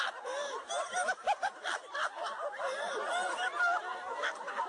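A crowd laughing, many voices overlapping at once.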